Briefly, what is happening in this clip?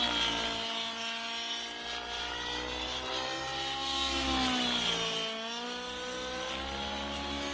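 The O.S. 91HZ-R two-stroke nitro engine of a 700-size RC helicopter, with a Speed 3D tuned pipe, running hard together with the rotor blades. Its pitch rises and falls over and over as the helicopter flies aerobatic manoeuvres.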